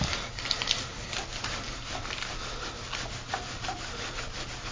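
Block of cheese grated on a flat metal hand grater: quick, even rasping strokes, several a second.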